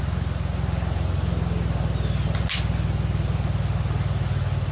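A single sharp crack from a .22 rifle shot, about halfway through, over a steady low hum.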